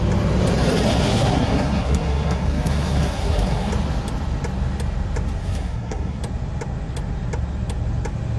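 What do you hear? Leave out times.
Car cabin noise while driving: a steady low road-and-engine rumble, swelling louder several times as the engine picks up or other traffic goes by.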